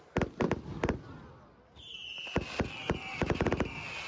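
Fireworks display: aerial shells bursting with sharp bangs. About halfway through a long whistle begins, slowly falling in pitch, while a quick run of bangs goes off over it.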